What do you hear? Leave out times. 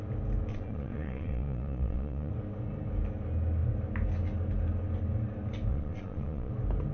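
A steady low mechanical hum and rumble, with light clicks and taps now and then from handling a plastic dye tub and brush.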